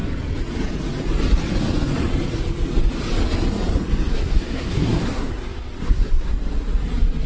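Sea surf breaking and washing up on a sandy beach, with wind buffeting the microphone in gusts as a heavy low rumble.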